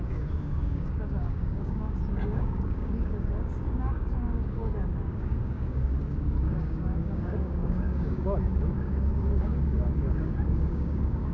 molo Audace, Trieste, Italy - bench
evening sea hearers / seerers, spoken words
September 2013